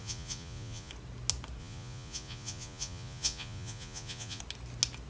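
Small tactile switches of a five-way navigation joystick module clicking faintly and irregularly as it is pressed and rocked by hand, over a faint low electrical hum.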